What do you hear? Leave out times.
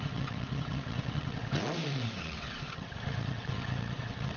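A 2013 Triumph Speed Triple's 1050 cc inline-three idling through a Lextek RP1 aftermarket silencer with its baffle fitted.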